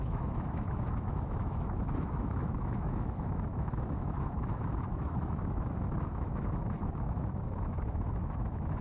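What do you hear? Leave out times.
Steady wind rush over the bonnet-mounted camera's microphone as a 2006 Mini Cooper S drives at road speed, mixed with low engine and road rumble.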